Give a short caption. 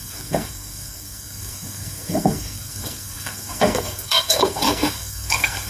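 Sliced onions frying in a non-stick wok with a faint sizzle, under scattered short knocks and scrapes of a spatula against the pan.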